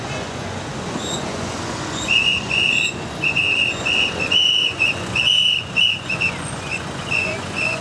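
A whistle blown in a long string of short, sharp blasts at one high pitch, a few a second, starting about one and a half seconds in, over the general noise of a protesting crowd.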